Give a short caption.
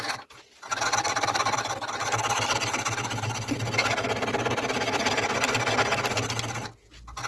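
Sharpening stone on a guided-rod sharpening jig rasping back and forth along a knife's edge, in long continuous runs broken by several short pauses.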